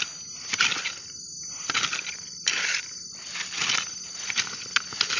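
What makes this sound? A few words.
digging tool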